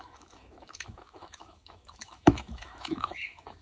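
Close-up chewing of crisp pani puri shells: small crunches and wet mouth clicks, with one louder thump about two and a half seconds in.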